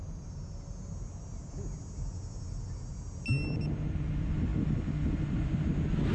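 Low steady outdoor rumble, then about three and a half seconds in an FPV quadcopter's electric motors start with a brief high tone and settle into a steady hum at idle. Near the end the motor pitch starts to climb as the throttle comes up for take-off.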